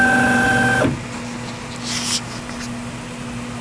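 Prusa 3D printer's stepper motors whining at one steady pitch as the print head moves away from the finished print, stopping sharply about a second in. A faint steady hum remains, with a brief rustle about two seconds in.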